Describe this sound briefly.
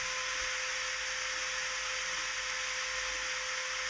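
Rotary-tool spindle of a DIY CNC mill running at high speed, a steady whine and hiss as its engraving bit mills a copper-clad FR4 circuit board. A fainter high tone drops out and comes back now and then.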